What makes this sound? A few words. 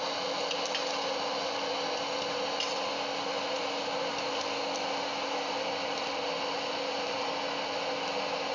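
popcorn maker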